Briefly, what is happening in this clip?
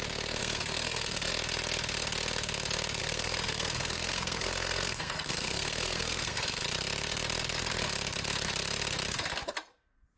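Pionjar 120 gas-powered breaker's two-stroke engine running steadily and loudly.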